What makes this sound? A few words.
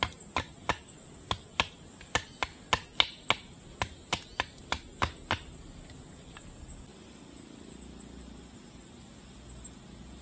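wood striking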